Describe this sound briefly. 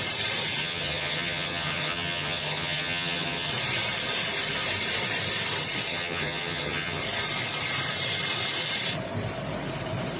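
Spring end grinding machine grinding the ends of steel coil springs held in its rotating carrier plate: a loud, steady grinding hiss over the machine's running hum.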